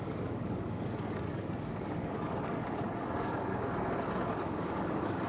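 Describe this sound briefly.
Miniature ride train running steadily along its track with a low rumble and hum.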